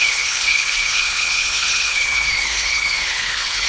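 Cordless drill running steadily with a high whine, its bit cutting into the head of a seized, rounded-out disc rotor bolt to drill the head off. The whine dips slightly in pitch about three seconds in.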